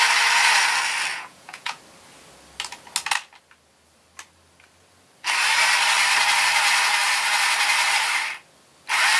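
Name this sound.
toy motor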